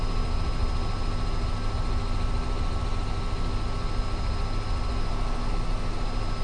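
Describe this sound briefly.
Cabin noise of a Robinson R66 helicopter in cruise flight: a steady low rumble from the rotor and its Rolls-Royce RR300 turbine, with a few steady whining tones over it.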